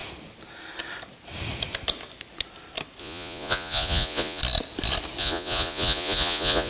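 Hand socket ratchet clicking as it is swung back and forth, tightening the hub bolts' nuts on a balloon-tire wheel. A few faint clicks at first, then about halfway through a steady run of sharp clicks, about four a second.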